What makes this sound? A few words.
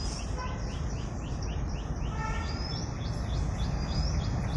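birds, train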